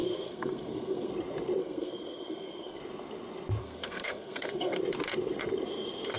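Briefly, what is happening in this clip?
Scuba regulator breathing underwater.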